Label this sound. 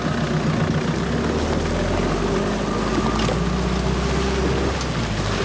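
car engine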